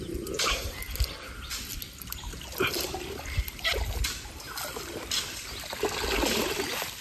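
Water trickling and splashing off a wet cast net as it is hauled up out of the water, with a few short splashes along the way.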